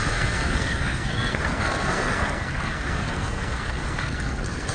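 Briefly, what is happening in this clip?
Wind buffeting the microphone over lapping sea waves.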